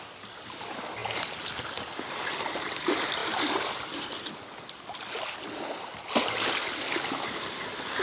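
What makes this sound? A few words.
waves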